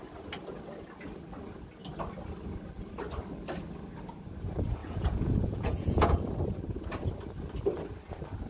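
Wind buffeting the microphone out on open water, a rough rumble that swells loudest about five and a half seconds in. Scattered light clicks and taps run through it.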